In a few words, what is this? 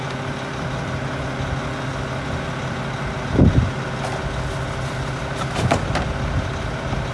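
garbage truck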